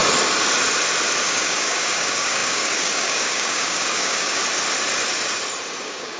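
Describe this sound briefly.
Model jet turbine engines of a Skymaster F-4 Phantom RC jet running at high power.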